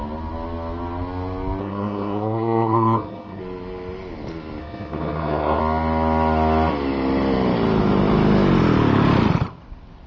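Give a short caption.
Go-Ped X-ped scooter's ported 23cc LH two-stroke engine revving up and down as the scooter is ridden around.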